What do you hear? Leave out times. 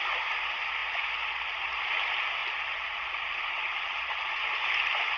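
Sea waves washing over a rocky, boulder-strewn shore.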